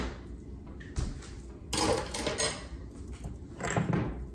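A metal fork and seasoning containers clinking and clattering against a stainless steel Instant Pot insert: a few separate knocks, the busiest cluster about two seconds in.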